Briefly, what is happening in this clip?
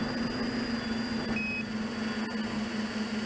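RCExplorer Tricopter V4's electric motors and propellers whining steadily in flight, heard from the camera on the craft.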